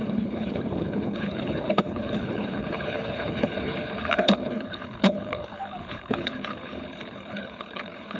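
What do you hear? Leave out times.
Riding a cyclocross bike with an action camera mounted on it: wind on the microphone and tyre rumble over grass and dirt, with knocks and rattles from the bike over rough ground.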